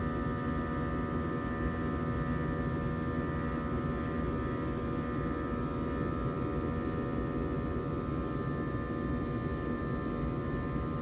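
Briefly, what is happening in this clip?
Steady cabin noise inside an Airbus A321 airliner in flight.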